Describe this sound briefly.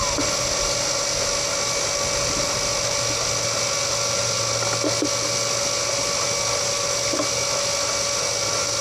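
Steady electrical hum and hiss on the recording, with a few brief faint knocks.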